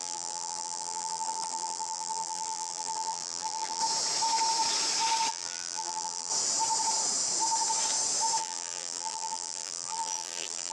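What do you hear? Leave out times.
A steady high insect chorus of crickets or cicadas.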